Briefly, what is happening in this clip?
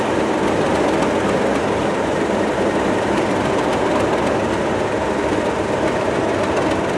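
Diesel locomotive running steadily on the line.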